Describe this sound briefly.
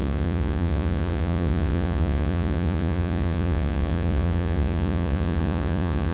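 Steady engine and rotor noise heard from inside a helicopter cabin in flight, a constant deep drone.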